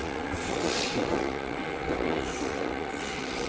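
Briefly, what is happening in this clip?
Metro train running, heard from inside the passenger carriage: a steady rumble of wheels and running gear with scattered clicks over the track.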